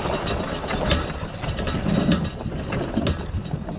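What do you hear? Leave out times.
Horse-drawn wooden rig loaded with hay rattling, creaking and clanking as it is pulled along, with irregular knocks.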